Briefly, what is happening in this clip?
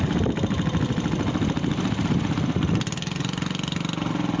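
Small long-tail boat engine running steadily, with a few light knocks over it.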